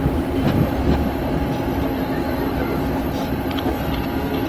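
Passenger train running along the track: a steady rumble with a constant hum and a few faint clicks.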